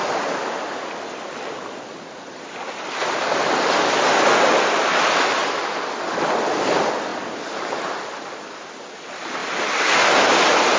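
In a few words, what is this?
ocean waves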